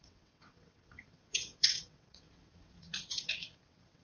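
Small blade scraping and cutting into a crosshatch-scored bar of soap: two short crisp scrapes about one and a half seconds in, then a few more around three seconds in.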